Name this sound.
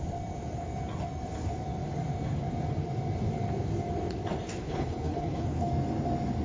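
level crossing alarm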